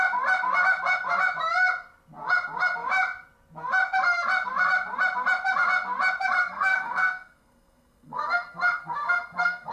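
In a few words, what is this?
goose call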